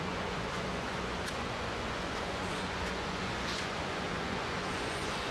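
Dog-rehabilitation treadmill running steadily under a walking dog, a constant mechanical hum with belt noise. Two short ticks come through, about a second and a half and about three and a half seconds in.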